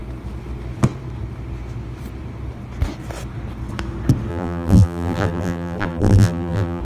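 A few scattered knocks and taps from things being handled close to the microphone. The loudest comes about four and a half seconds in, followed by a quick cluster near the end, over a steady low hum.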